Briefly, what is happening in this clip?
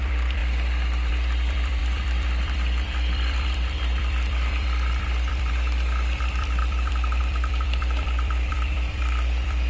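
A steady low hum with faint ticking above it, from an HO scale model freight train running slowly on the layout.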